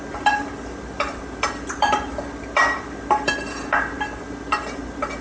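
A spoon knocking and scraping against the inside of a copper saucepan as sauce is spooned out: about a dozen irregular ringing clinks, the loudest about two and a half seconds in, over a steady low hum.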